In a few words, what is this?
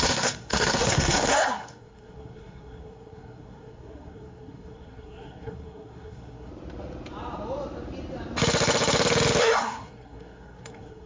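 impact wrench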